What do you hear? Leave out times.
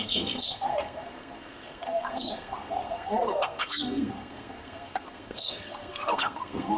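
Grey francolins giving faint, scattered short chirps and soft calls: many brief notes at irregular intervals.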